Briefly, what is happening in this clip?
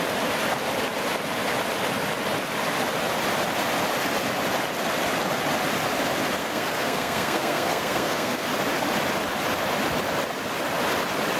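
Fast creek water rushing and tumbling over rocks in small rapids: a loud, steady whitewater noise, dipping briefly a few times.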